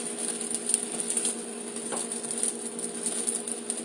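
Omelette crackling softly in a frying skillet, with a few light taps and scrapes of a spatula against the pan.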